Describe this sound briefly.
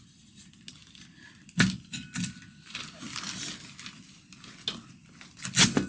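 Metal clicks, knocks and scrapes from taking apart an MXUS 3000 W electric hub motor as the copper-wound stator is worked loose and lifted out of its hub shell.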